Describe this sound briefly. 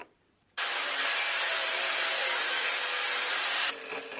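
Light knocks and scrapes of a screwdriver working at the cut bolt in the car's strut top mount.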